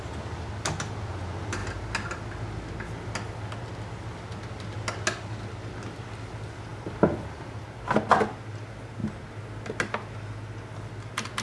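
Plastic clicks and knocks from a Stihl 036 chainsaw's plastic covers being handled and the top cover being seated back over the air filter, with a steady low hum underneath. The loudest few knocks come about two-thirds of the way through.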